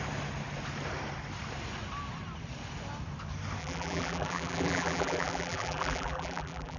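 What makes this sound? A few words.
ocean waves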